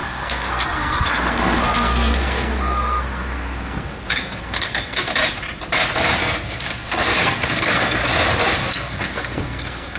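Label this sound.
reversing alarm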